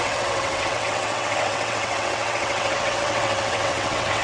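Mini tractor engine running steadily as it pulls a trailer loaded with bricks at low speed, an even drone with no change in pitch.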